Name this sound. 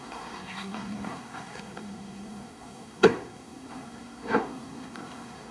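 handling noise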